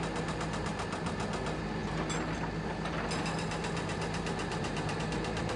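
Excavator-mounted Furukawa (FRD) hydraulic breaker hammering its chisel into the ground: a rapid, even hammering over the steady running of the excavator's engine.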